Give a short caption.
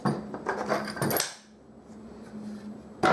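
Steel bolts clinking and wooden strips knocking as a bolted pair of wooden bar-clamp strips is handled and set down on a workbench.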